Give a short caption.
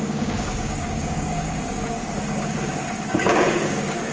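Multisplitter frozen-food saw and its conveyor feed running with a steady mechanical hum.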